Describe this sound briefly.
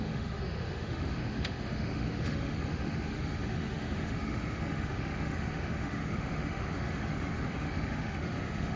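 Fire engine's diesel engine running steadily at idle, a constant low drone.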